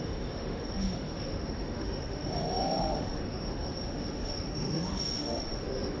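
City street ambience: a steady low rumble of traffic and crowd, with snatches of distant voices about two seconds in and a thin steady high-pitched tone throughout.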